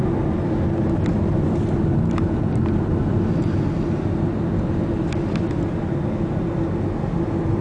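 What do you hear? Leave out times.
Car cabin noise while driving: a steady rumble of engine and tyres on the road with a constant low hum, heard from inside the car.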